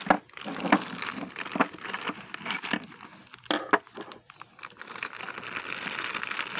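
Clear plastic zip bag crinkling and rustling as it is handled and opened, with scattered light clicks and knocks in the first half, then a steady crackly rustle over the last few seconds.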